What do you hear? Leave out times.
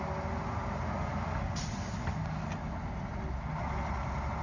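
Old truck's diesel engine running steadily under way, heard from inside the cab, with two short hisses of compressed air from the air brake system.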